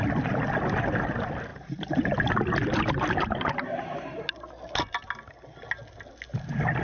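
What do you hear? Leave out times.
Scuba diver breathing underwater through a regulator.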